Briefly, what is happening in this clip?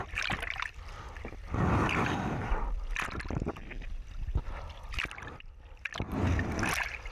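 Sea water splashing and gurgling against a camera held half in the water at the surface.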